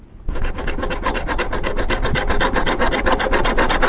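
A hand-held saw blade cutting into PVC pipe in quick, even back-and-forth rasping strokes, starting about half a second in.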